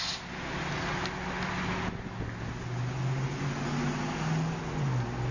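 The trunk lid of a 2008 Cadillac CTS opening, with a short hiss near the start, over a steady low vehicle engine hum whose pitch drops slightly about four and a half seconds in.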